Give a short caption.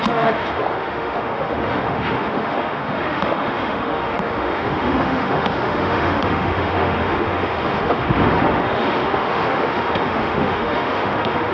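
Wind buffeting the microphone and water rushing past the hull of a Laser 2 sailing dinghy under way.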